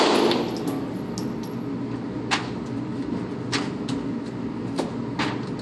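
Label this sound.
machine gun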